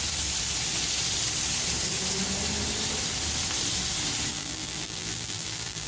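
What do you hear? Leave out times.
Beef burger patties and strips of bacon sizzling on a hot flat-top griddle, a steady frying hiss.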